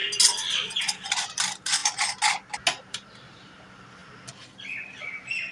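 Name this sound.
chakli mould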